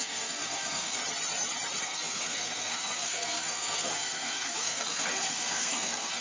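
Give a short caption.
Large vertical band saw running and sawing a bengkirai log.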